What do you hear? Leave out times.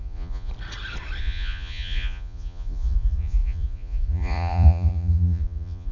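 Wind buffeting the microphone in uneven gusts, with a spinning fishing reel being cranked in short spells, including while a fish is on the bent rod.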